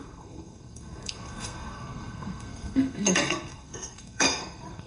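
Steel knife and fork clinking and scraping against a plate while cutting food: a cluster of clinks about three seconds in and one sharp clink near the end.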